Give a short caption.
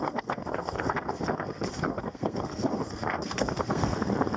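Wind buffeting the microphone over the rush of water along a sailboat's hull while under sail in choppy water.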